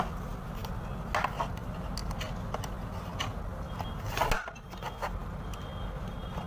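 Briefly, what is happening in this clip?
Plastic clicks, knocks and scrapes of a toy remote-control ATV being handled on a wooden table, with a few short rattling bursts.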